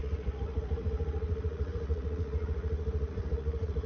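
An engine idling steadily, with a fast, even low throb and a constant hum.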